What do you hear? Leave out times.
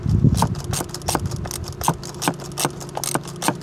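Hands working a plastic Rain Bird sprinkler valve in its valve box as it is reassembled.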